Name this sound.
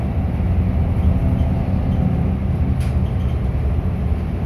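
bus engine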